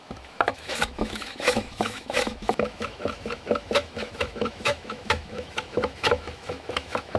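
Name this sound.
hand plane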